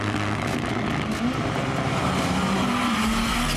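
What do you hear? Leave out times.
Drag-racing cars at full throttle, engines loud and rising in pitch as they accelerate down the strip.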